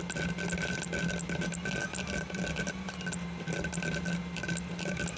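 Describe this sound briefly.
Computer keyboard typing in a quick, dense run of keystrokes.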